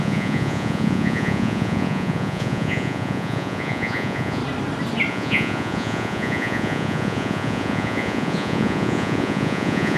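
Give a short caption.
Birds chirping in short, scattered calls over steady low background noise.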